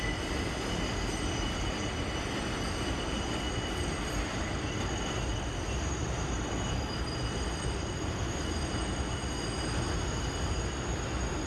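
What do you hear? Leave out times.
New York City subway train rolling around tight curves of elevated track, a steady low rumble with its steel wheels squealing against the rails in several high, thin tones that come and go.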